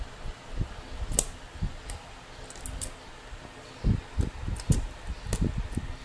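Scattered light clicks and soft low knocks at irregular intervals, the strongest near the end, like small objects being handled or tapped.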